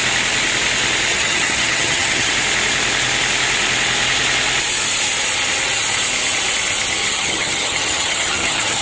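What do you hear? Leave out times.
Band sawmill blade cutting lengthwise through an old, dense teak log, a steady loud running saw noise with the drive motor under it; the tone shifts abruptly a few times.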